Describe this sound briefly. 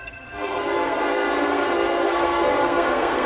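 Union Pacific diesel freight locomotives' multi-chime air horn sounding several long blasts as the train approaches.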